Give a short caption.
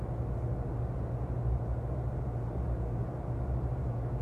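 Steady low rumble and hum of an NJ Transit Multilevel commuter train on the tracks by the platform.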